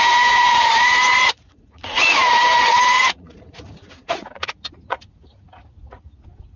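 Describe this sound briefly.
Cordless drill boring handle holes through a wooden cabinet door with a 3/16-inch bit guided by a drilling jig.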